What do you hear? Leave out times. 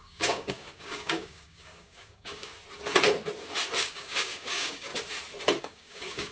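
Gloved hands kneading and scrubbing a fishing net in a plastic basin of tung oil mixed with gasoline, irregular rubbing and sloshing strokes of uneven loudness. The net is being worked so its twine soaks up the oil.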